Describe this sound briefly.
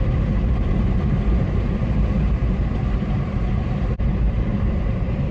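Steady road and engine noise inside a car's cabin while driving on a smooth asphalt road, with a deep low rumble.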